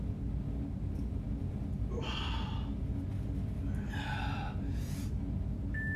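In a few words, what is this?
breathing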